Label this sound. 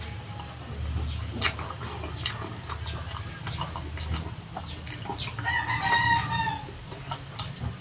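rooster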